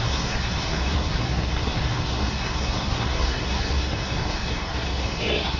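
Steady rushing wash of water on a flooded street as vehicles wade through deep standing water and throw up spray, over a low traffic hum. A short high-pitched tone sounds briefly about five seconds in.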